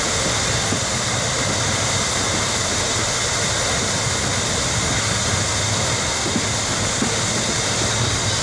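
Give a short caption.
Freight train of Herzog gondola cars rolling past close by: steady, loud noise of steel wheels running on the rails, with no change in pace.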